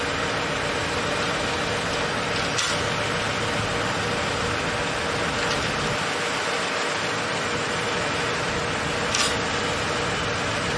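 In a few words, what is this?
piling rig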